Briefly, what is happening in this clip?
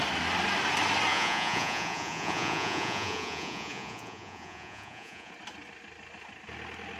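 An off-road SUV's engine revving hard under load as it climbs over rocks, with the rush of spinning tyres and scattered gravel.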